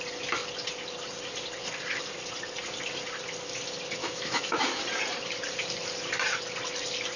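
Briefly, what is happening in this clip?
Kitchen knife scraping scales off a wet horse mackerel on a wooden cutting board.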